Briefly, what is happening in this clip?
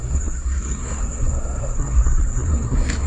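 Steady high-pitched insect drone, with a low rumble underneath and a few faint clicks.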